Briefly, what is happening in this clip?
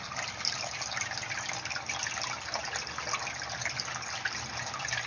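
Water steadily splashing and trickling as it pours into a small garden fish pond, a constant patter of small drips over the running flow.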